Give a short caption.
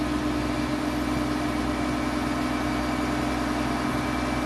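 Boat engine running steadily while under way, with water washing along the hull.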